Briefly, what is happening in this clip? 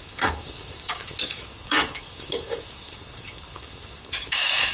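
Pots, dishes and cooking utensils clinking and knocking at irregular intervals, with a few longer bursts of clatter.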